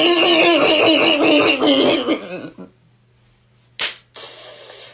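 A drawn-out vocal cry that wavers and fades out about three seconds in, then, after a pause, a single sharp slap followed by a brief faint hiss.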